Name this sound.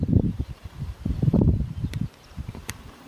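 wind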